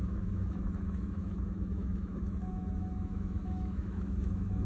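Engine of an off-road utility vehicle running steadily as it drives along, with a low drone. A faint, even whine joins in about halfway through.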